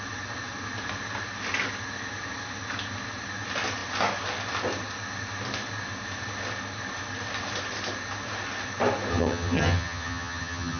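Thick coconut-milk curry simmering in a wok over a steady hiss, with scattered soft pops and clicks. A single sharper knock comes about nine and a half seconds in.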